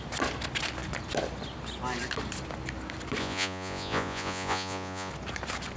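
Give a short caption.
Pickleball paddles striking a plastic pickleball in rallies.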